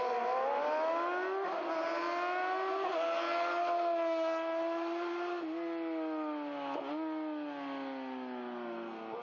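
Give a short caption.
Hillclimb race car engines revving hard one after another, climbing in pitch through the gears and dropping back at each shift and lift.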